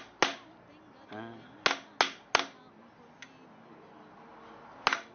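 Hammer blows on a small chisel cutting the openwork pattern into a metal pihuelo (spur shank) held in a bench vise: sharp, ringing metallic strikes, two, then three in quick succession, then a light tap and a last single blow, with pauses between.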